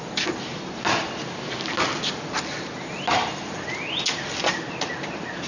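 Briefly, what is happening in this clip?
A basketball dribbled and bounced on a concrete driveway during a game.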